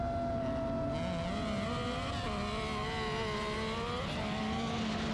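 FPV racing quadcopter's motors and propellers whining, the pitch steady at first and then wavering with throttle changes. A lower engine note from the autocross buggy runs beneath.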